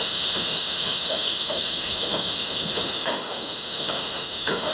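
Frozen Brussels sprouts sizzling in oil in a skillet over a gas burner on high heat, a steady hiss, with a few light knocks and one sharp click a little after three seconds in.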